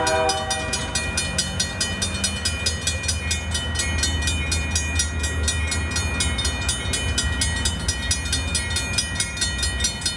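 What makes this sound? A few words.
train horn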